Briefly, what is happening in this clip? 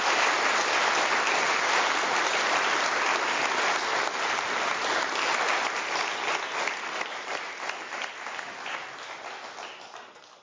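Large seated audience applauding.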